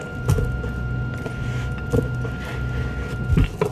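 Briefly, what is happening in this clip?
Wooden rolling pin rolling flatbread dough on a floured wooden board: soft scuffing and rolling, with a few sharp knocks of the pin against the board, over a faint steady hum.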